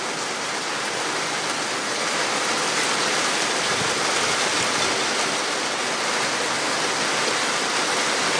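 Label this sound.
rain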